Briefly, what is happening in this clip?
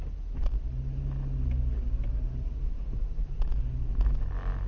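Car engine and road rumble heard from inside the cabin through a dashcam microphone, with a few light clicks.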